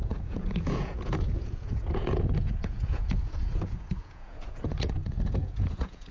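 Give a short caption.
A hiker scrambling down over rock: irregular scuffs, knocks and scrapes of boots, hands and clothing on stone and loose gravel, over a heavy low rumble on a body-worn microphone.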